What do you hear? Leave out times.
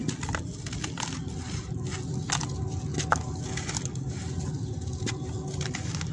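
Chunks of sand-cement crumbled by hand over a basin of water: irregular gritty crunches and crackles as the lumps break apart, with loose sand falling into the water.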